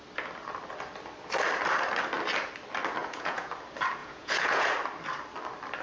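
A plastic ball rolling and clattering around a plastic circuit-track cat toy as the kittens bat at it, with two louder bursts of rattling, about one and a half seconds in and again about four and a half seconds in.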